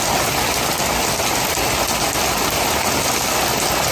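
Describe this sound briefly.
Heavy thunderstorm rain pouring steadily in an even hiss.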